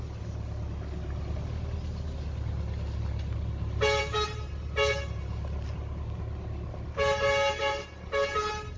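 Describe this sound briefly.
Vehicle horn tooting in short bursts.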